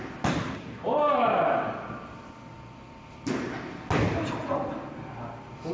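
Baseball bat striking practice balls in an indoor batting cage: three sharp hits, about half a second in and then two more close together around three and a half and four seconds.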